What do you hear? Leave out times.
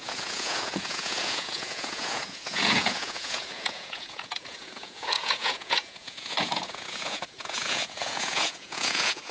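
Footsteps crunching in deep snow, in short repeated crackly steps.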